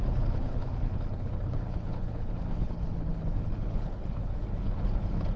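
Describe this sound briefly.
Peterbilt 379 semi truck's diesel engine running steadily at highway speed, heard from inside the cab with road and wind noise.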